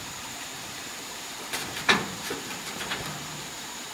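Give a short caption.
Irregular knocks and clanks, several sharp ones scattered through.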